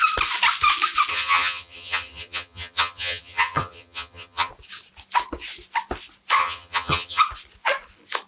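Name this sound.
goalkeeper gloves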